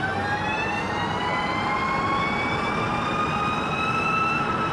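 Electric drivetrain whine of the Nemesis electric supercar as it accelerates, heard from inside the cabin. The whine rises steadily in pitch with road speed for about four seconds, then levels off near the end.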